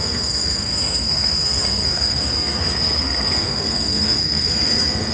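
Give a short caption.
Long welded-rail train of loaded flatcars rolling past, its wheels squealing in a steady high whine over a continuous rumble. A few sharp clacks come from the wheels on the track.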